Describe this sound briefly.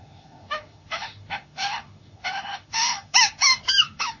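Juvenile plum-headed parakeet squawking.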